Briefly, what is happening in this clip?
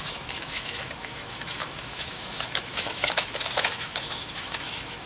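Hands folding and creasing printed card stock along pre-scored fold lines.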